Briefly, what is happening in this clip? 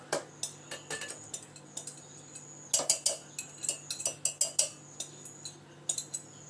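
Wire whisk scraping and clinking against a glass bowl and the rim of a steel mixer-grinder jar as mashed banana is knocked out into the jar.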